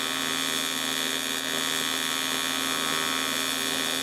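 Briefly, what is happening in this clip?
TIG welding arc burning steadily while silicon bronze filler rod is fed onto a cast iron casting (TIG brazing), giving a steady electric buzz and hum.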